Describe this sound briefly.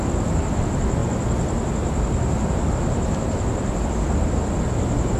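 Crickets trilling steadily and high.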